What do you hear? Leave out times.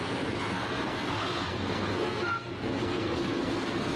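CSX coal hopper cars rolling past close by: steady noise of steel wheels on rail.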